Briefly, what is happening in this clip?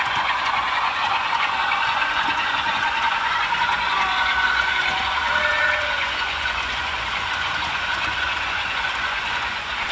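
Model OO-gauge train, a blue Class 47 diesel hauling a rake of coaches, running along the layout track with a steady mechanical running noise.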